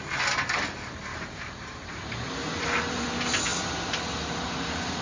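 Caterpillar 326 long-reach excavator's diesel engine running while the boom and bucket are moved hydraulically. It gets louder about two seconds in, with a steady hum joining.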